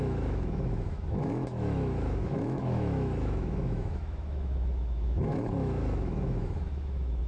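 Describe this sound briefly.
Mercedes E63 AMG twin-turbo V8 heard at the exhaust tips.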